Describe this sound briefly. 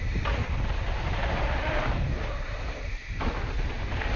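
Wind buffeting the microphone of a camera on a Pivot Switchblade mountain bike riding fast down a dirt jump trail, with the rumble of the bike over packed dirt and several sharp knocks.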